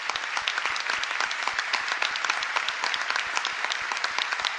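Large audience applauding steadily: a dense patter of many hands clapping.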